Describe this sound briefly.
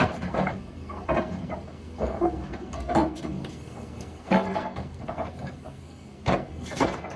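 Heavy construction machinery, such as an excavator, running steadily while placing rocks, with irregular knocks and scrapes of stone on stone.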